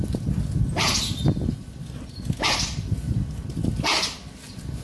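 A long carbon pole rod swished hard through the air three times, about a second and a half apart, each a short whoosh.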